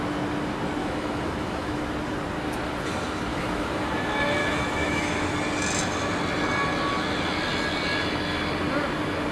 vancouver, waterfront road, can in the wind at harbour site
while waiting on the leaving signal of the sea bus - wind plays with a coke can pushing it down the steps of a stairway.
soundmap international
social ambiences/ listen to the people - in & outdoor nearfield recordings